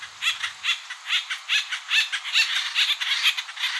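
Acorn woodpecker giving a quick series of short, funny squeaky calls, starting about half a second in.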